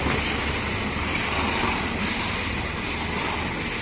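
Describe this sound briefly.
Pressure washer spraying a high-pressure water jet onto a car's wheel and lower body: a steady hiss of spray.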